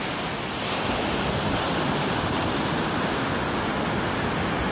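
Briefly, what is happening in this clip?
Ocean surf breaking on a sandy beach.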